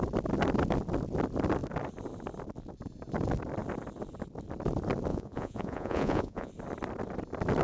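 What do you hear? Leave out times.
Wind buffeting the camera microphone in loud gusts.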